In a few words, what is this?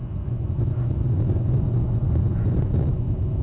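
engine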